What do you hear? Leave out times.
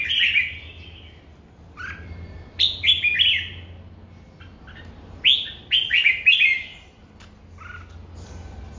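Red-whiskered bulbul singing.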